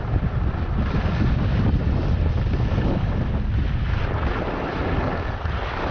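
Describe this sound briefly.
Wind rushing over the camera microphone while skiing fast downhill, with the hiss and scrape of skis carving on packed, groomed snow.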